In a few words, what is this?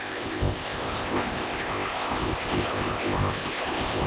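stream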